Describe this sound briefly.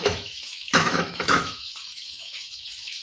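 Meats searing in a ridged grill pan on a gas burner: a steady sizzling hiss.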